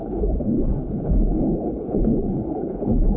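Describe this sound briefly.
Muffled rushing and gurgling of aquarium water, with everything above a low, dull band cut away and frequent low bumps.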